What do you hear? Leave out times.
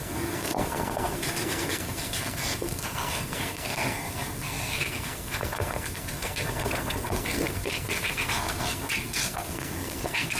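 Acrylic paint marker drawing on sketchbook paper: faint, intermittent scratching strokes of the nib, with occasional small clicks and taps.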